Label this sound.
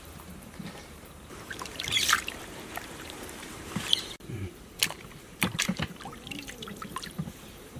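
pouring water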